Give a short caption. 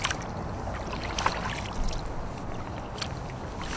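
Water lapping and splashing against a kayak hull.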